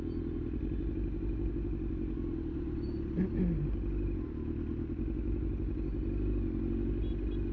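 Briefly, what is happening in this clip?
Kawasaki Z900's inline-four engine running under way.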